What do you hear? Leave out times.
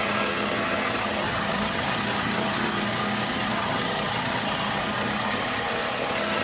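Small go-kart engine fitted to a Craftsman riding mower, running steadily as the mower is driven a little forward and backward.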